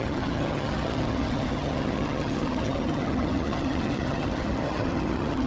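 Empty autorack freight cars rolling past at speed: a steady, loud rumble of steel wheels on rail.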